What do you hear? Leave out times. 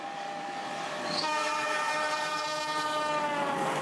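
Diesel locomotive's multi-tone air horn sounding long blasts as the train approaches and passes.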